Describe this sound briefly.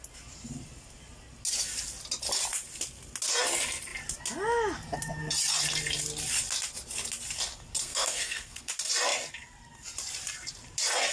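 Metal spatula scraping and knocking against a metal pan as cacao seeds are stirred while dry-roasting over a wood fire, in irregular strokes.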